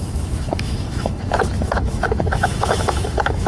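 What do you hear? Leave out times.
Irregular light clicks and knocks of hands handling the hull of an RC drag boat and pulling off its hatch, over a low steady rumble.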